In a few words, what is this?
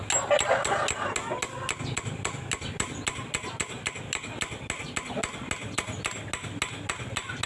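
tapping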